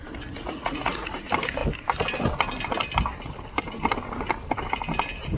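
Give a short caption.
Lectric XP e-bike jolting over rough dirt ground, with an irregular run of knocks and rattles.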